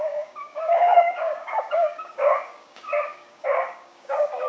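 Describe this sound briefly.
A pack of rabbit dogs baying as they run a rabbit, many voices overlapping in a continuous chorus with no break.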